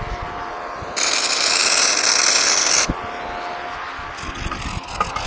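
Flux-core wire welding arc from a Forney Easy Weld 140 FC-i welder: a brief arc strike at the start, then a steady sizzling hiss for about two seconds that cuts off sharply. Light clicks of handling follow near the end.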